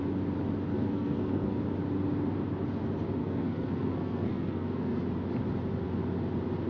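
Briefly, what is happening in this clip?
Cabin sound of a BMW 220d xDrive Gran Coupe cruising on the motorway: steady tyre and wind noise under the low drone of its four-cylinder diesel. The drone shifts pitch in steps a few times.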